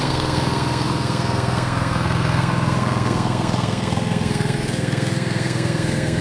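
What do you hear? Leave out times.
Small engine running steadily, belt-driving a home-made dynamo generator.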